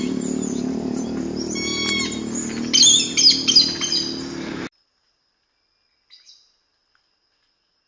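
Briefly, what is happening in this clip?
Rain falling.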